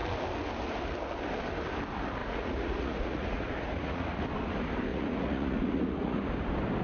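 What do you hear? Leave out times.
Military jet taking off.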